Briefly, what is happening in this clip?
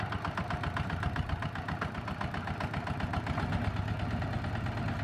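Single-cylinder diesel engine of a two-wheel walking tractor idling with a rapid, even chugging beat.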